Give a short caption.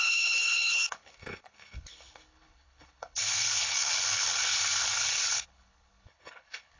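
Electric power tool running: a high motor whine that dips in pitch, as under load.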